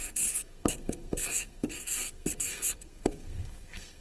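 Marker pen writing on a white board: short scratchy strokes, with a sharp tap each time the tip touches down, about half a dozen times.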